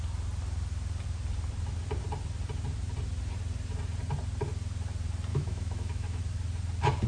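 Small hand chisel paring wood from a rifle stock's trigger-guard mortise: a string of light clicks and scrapes, with a sharper double click near the end, over a steady low hum.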